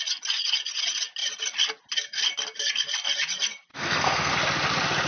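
A metal scraper blade rasping over and over against a concrete fishpond wall, scraping off dried algae. About four seconds in it gives way to a steady rush of water pouring from a pipe into the concrete pond.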